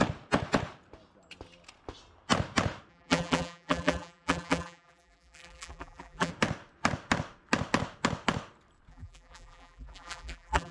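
Rapid pistol fire from a 1911-style single-stack pistol: quick strings of shots, mostly in fast pairs, broken up by pauses of a second or two.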